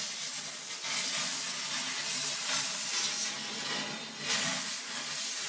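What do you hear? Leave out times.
Kärcher DE 4002 steam cleaner's hand nozzle jetting steam onto floor tiles: a loud, continuous hiss with a low hum underneath.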